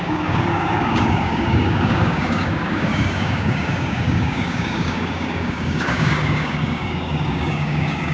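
Heavy tanker truck's diesel engine droning steadily as it drives past, with a constant rumble of tyres on the road. A brighter swell of noise comes in about five and a half seconds in, and the engine tone settles a little lower in pitch in the second half.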